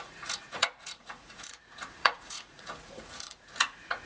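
Ratchet spanner clicking in short, irregular strokes, two or three clicks a second, as a compressor mounting bolt is worked loose.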